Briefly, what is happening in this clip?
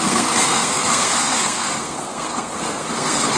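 Ground fountain firework hissing steadily as it sprays a column of sparks.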